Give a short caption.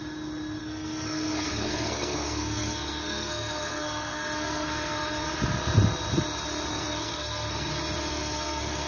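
Align T-Rex 450 V2 electric radio-controlled helicopter flying, its motor and main rotor giving a steady high whine with several held tones.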